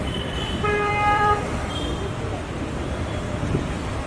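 A vehicle horn honks about a second in, one steady pitch held for under a second, over the steady noise of street traffic.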